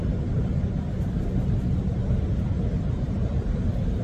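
Steady low rumble of ocean surf breaking along a rocky shore, with no distinct events.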